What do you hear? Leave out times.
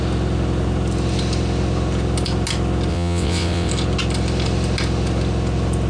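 Small Phillips screwdriver working the screws out of the edges of a 2.5-inch laptop hard drive and its metal caddy: a few scattered small metallic clicks and ticks, over a steady low hum.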